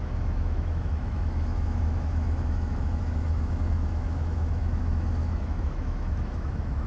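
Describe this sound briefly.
Inside the cab of a 2004 Blue Bird 3800 school bus at cruising speed: its International DT466E straight-six turbo diesel runs steadily under a deep, continuous drone, mixed with road noise.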